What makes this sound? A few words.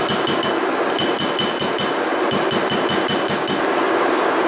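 hammer and anvil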